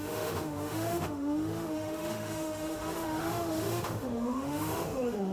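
Ford Capri's turbocharged Toyota 2JZ inline-six held at high revs through a burnout, with the rear tyres spinning on tarmac. The engine note wavers up and down, and the revs drop and pick up again twice near the end.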